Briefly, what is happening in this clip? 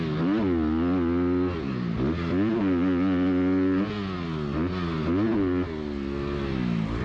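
Dirt bike engine heard from the rider's on-board camera, racing under hard throttle: the revs climb and drop again and again as the rider opens and closes the throttle and shifts gears.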